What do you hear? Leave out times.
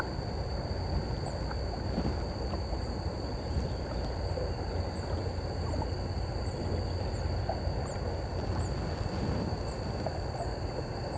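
River water running and gurgling around a kayak, a steady moderate wash of water noise.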